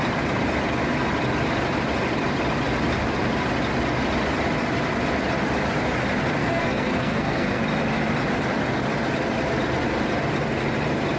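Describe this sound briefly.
Scania R480 tipper truck's inline-six diesel engine idling steadily.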